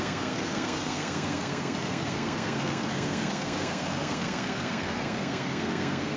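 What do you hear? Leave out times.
Several racing go-kart engines running together at speed in an indoor arena, a steady, unbroken engine drone.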